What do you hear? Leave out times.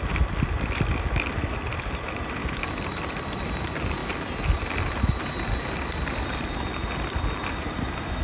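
Radio-controlled toy truck rolling across rough concrete, its wheels crackling over the surface, with wind rumbling on the microphone.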